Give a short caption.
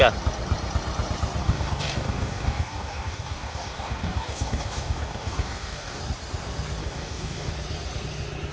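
Honda Wave 110's four-stroke single-cylinder engine idling steadily, its exhaust putting out an even, low beat.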